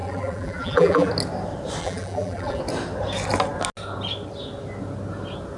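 A metal spoon clinking and scraping against a glass as soft, wet brown clay paste is scooped and eaten, with quiet wet chewing and no crunch. Two sharp clinks about half a second in are the loudest sounds, with a few lighter clicks later.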